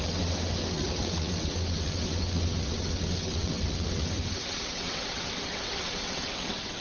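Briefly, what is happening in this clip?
Belanger Kondor KL2 automatic car wash spraying water over the car as its gantry moves past, heard from inside the car as a steady rushing hiss over a low machine hum.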